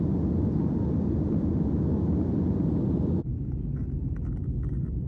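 Steady rumble of a jet airliner's engines and rushing air heard inside the passenger cabin in flight. About three and a half seconds in it drops suddenly to a quieter, duller cabin noise.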